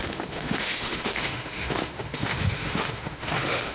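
Footsteps of a person walking at a steady pace along a forest path, about two steps a second.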